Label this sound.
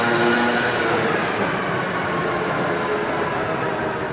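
vehicle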